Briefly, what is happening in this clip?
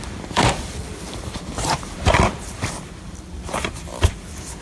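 Plastic DVD keep cases being handled, opened and snapped shut.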